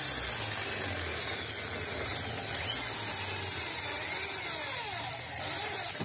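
Maktec corded electric drill running with a 3.5 mm bit, drilling through an aluminium frame profile to make a rivet hole. The motor runs steadily, eases off briefly about five and a half seconds in, then picks up again.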